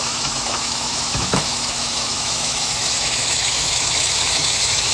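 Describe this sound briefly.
Chopped garlic and halved cherry tomatoes sizzling in hot oil in a frying pan while being stirred with a wooden spatula.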